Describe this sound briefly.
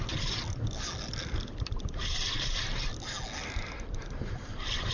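Wind buffeting the microphone over choppy water around a small boat.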